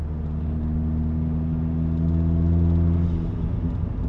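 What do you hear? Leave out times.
VW Golf R MK7.5's turbocharged 2.0-litre four-cylinder engine running steadily, heard inside the cabin. Its drone builds a little.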